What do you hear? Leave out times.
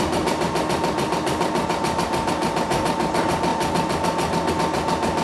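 CNY E960 computerized embroidery machine stitching an embroidery pattern, running steadily with a fast, even rhythm of needle strokes.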